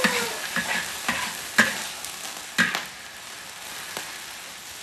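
A metal spatula scraping and clattering against a large wok while chives and egg sizzle in hot oil. There are several sharp strokes in the first three seconds, then mostly the steady sizzle.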